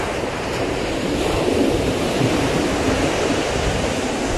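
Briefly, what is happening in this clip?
Sea surf on a sandy beach.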